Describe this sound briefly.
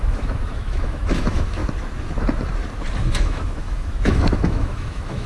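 Wind buffeting the microphone of a body-worn action camera as its wearer runs, a heavy low rumble broken by scattered sharp thumps of footfalls and knocks.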